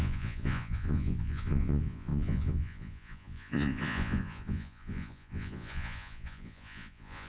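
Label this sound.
rubbing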